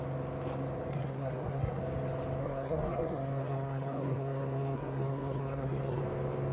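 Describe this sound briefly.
Commercial fishing boat's diesel engine running with a steady, even drone as the boat motors past.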